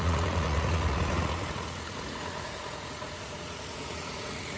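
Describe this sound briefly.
Classic farm tractor engines, orange Allis-Chalmers among them, running at low speed as the tractors drive past one after another.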